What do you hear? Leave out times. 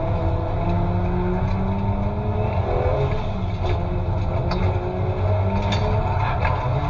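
Turbocharged Toyota 2JZ inline-six with a T78 turbo, heard from inside the Silvia S15's cabin while drifting: the revs rise and fall over and over, with several short sharp cracks along the way.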